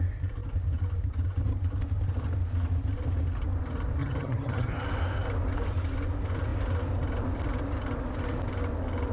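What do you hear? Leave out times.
Riding a WALLKE X3 Pro e-bike along a paved path: a steady rush of wind on the microphone and tyre rumble, with a steady motor hum underneath and light rattling ticks.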